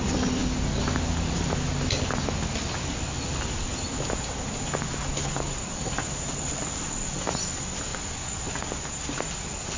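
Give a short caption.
A steady high-pitched insect trill, such as crickets or cicadas, slowly growing louder, with faint scattered clicks beneath it.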